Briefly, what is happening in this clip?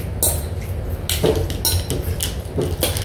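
A metal utensil clinking against a stainless steel mixing bowl while stirring raw steak tartare: a series of sharp, irregular clinks.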